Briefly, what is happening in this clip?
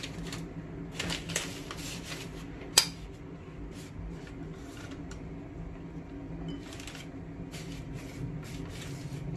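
Metal spoon clinking and scraping as it scoops marinade and spreads it over whole sea bass: scattered sharp clinks.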